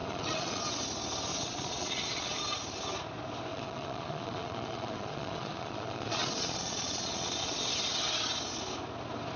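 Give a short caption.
Homemade circular saw bench ripping a lamtoro (leucaena) log into boards.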